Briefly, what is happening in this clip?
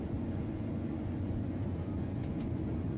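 John Deere S780 combine running steadily while harvesting soybeans, heard from inside the cab.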